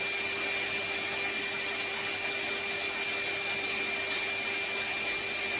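A workshop machine's motor running steadily with a high whine. It cuts in suddenly, then is switched off at the very end, its whine starting to fall as it winds down.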